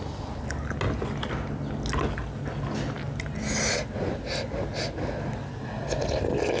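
Close-miked eating sounds: buckwheat soup sipped and slurped from a spoon, with small mouth clicks and chewing. There is one slurp about three and a half seconds in and a louder one near the end.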